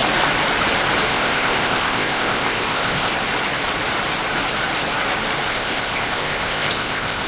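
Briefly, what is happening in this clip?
Steady rain falling: an even, unbroken hiss.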